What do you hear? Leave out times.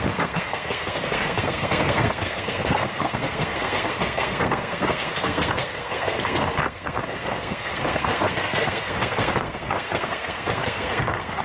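Passenger coach running at speed, heard from an open window: a steady rumble of wheels on the track with irregular clicks and clatter throughout.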